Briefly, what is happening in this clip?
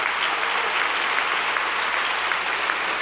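Audience applauding steadily after an award announcement, a dense wash of clapping with individual claps standing out.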